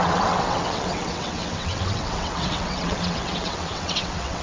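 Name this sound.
jet engine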